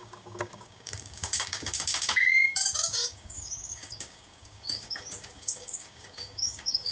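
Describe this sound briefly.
A heavy workbench being moved on a concrete floor: a few knocks.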